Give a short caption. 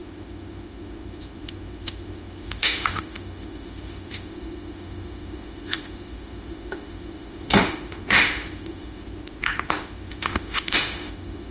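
Small hard plastic containers handled and opened.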